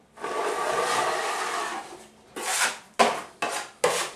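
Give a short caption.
Steel taping knife scraping over crack repair tape and joint compound on a plasterboard ceiling, pressing the tape in with repeated strokes.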